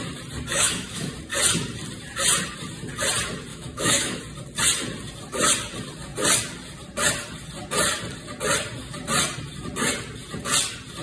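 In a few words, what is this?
hand plane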